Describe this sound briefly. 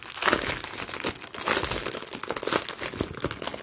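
Clear plastic wrapping crinkling and crackling in quick irregular bursts as it is handled and peeled open around a bundle of bagged diamond-painting drills.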